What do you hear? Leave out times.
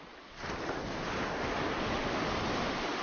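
Ocean surf as a background sound bed: waves rushing in and drawing back.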